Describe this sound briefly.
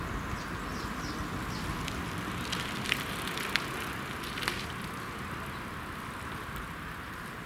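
Steady outdoor rushing noise, slowly fading.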